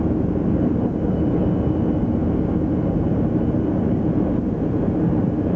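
Cabin noise of a Boeing 737-300 climbing after take-off, heard at a window seat beside the wing: the CFM56-3 turbofan engines running at climb power as a steady drone with a low hum and a faint high whine.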